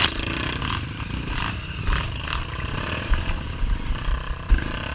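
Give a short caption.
Off-road trail motorcycle running at low revs over rough ground, its engine note rising and falling with the throttle. Several short, loud bursts of clatter and scraping break in.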